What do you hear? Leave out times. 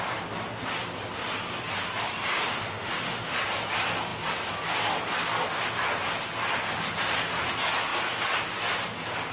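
Chalkboard being wiped clean with a cloth.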